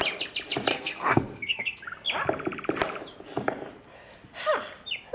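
A mix of bird calls: fast trills, short chirps and several whistles that slide downward, overlapping one another and thinning out for a moment about two-thirds of the way through.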